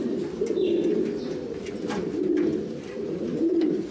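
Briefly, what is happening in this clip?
Buchón Gaditano pouter pigeons cooing, several at once, so the low rolling coos overlap into an unbroken, rising and falling murmur. A few faint sharp clicks come through over it.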